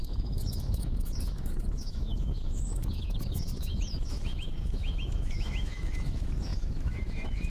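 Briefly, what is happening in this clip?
Volcanic eruption rumbling, deep and loud.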